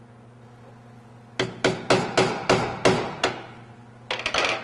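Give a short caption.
Hammer tapping a pin punch to drive the roll pin through a new nitrided steel gear on an MSD Pro-Billet distributor shaft.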